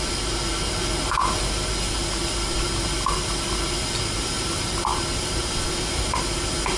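Hot water dripping and trickling from a bamboo tea ladle into a ceramic tea bowl: several separate drops land with small plinks, the clearest about one and a half seconds in. Under them is a faint steady hiss from the kettle simmering on the brazier.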